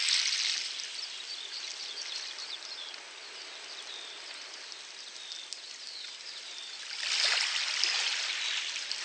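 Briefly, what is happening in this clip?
Small waves washing onto a pebble beach.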